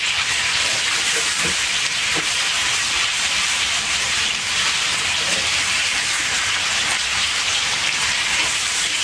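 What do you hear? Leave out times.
Ground-beef meatballs frying in a stainless steel skillet.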